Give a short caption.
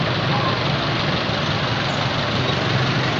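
Street traffic: a motor vehicle engine running steadily close by over general road noise, with voices in the background.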